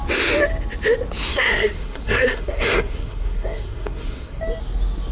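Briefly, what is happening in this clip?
A young woman sobbing.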